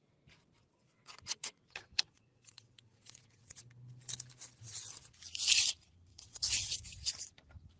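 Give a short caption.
Taped paper wrapping being torn open by hand.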